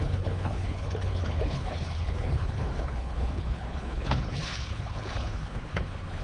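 Steady low wind rumble buffeting the microphone on an open boat at sea, over a haze of wind and water noise, with a few short sharp sounds in the second half.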